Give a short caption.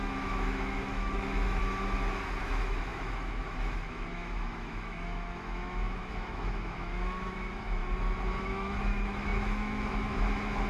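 Snowmobile engine running at a steady cruising speed, with wind rushing over the microphone.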